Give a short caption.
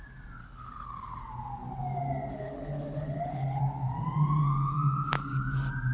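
Emergency-vehicle siren in a slow wail.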